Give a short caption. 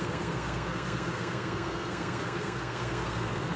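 Graphite pencil scratching on paper while writing and sketching, over a steady low background hum.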